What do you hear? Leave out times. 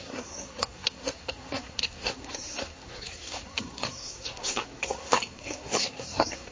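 A person biting and chewing crunchy food: raw carrot and beef-omasum salad, a steady, irregular run of crisp crunches.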